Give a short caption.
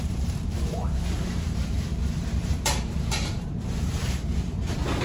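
Clear plastic wrapping rustling and crinkling as wrapped metal mesh air-fryer trays are handled and laid down.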